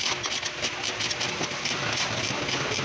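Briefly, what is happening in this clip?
Electric arc welding on a galvanized 1x1 steel tube frame, crackling and sputtering irregularly as a joint is full-welded.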